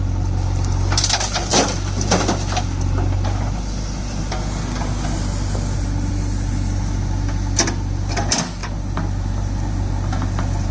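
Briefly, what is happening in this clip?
JCB 3DX backhoe loader's diesel engine running steadily under load while it digs.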